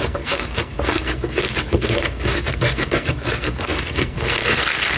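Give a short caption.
Hands squeezing and pressing slime.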